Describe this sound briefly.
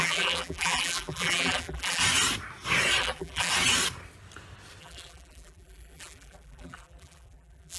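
Restored Soviet metal bench plane (Voskov) planing a beech block: a quick run of repeated strokes, each a rasping hiss as the blade takes a shaving.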